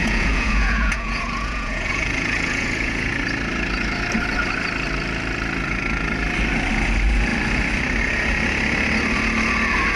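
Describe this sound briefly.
Kart engine running at racing speed, its pitch rising and falling through the corners, with wind rushing over the helmet-mounted microphone.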